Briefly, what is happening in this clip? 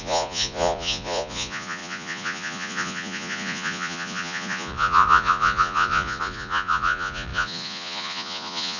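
Wooden handle of an antique meat grinder being sanded by hand with sandpaper: repeated back-and-forth rasping strokes of abrasive on wood.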